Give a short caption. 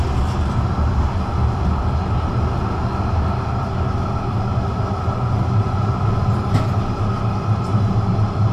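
Duewag GT8 articulated tram running.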